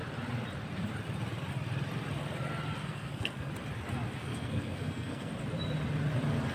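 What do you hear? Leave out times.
Road traffic.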